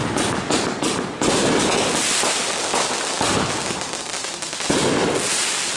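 Consumer aerial fireworks bursting overhead: several sharp bangs in quick succession, then dense crackling from the bursting stars. A shrill, slightly falling whistle comes in near the end.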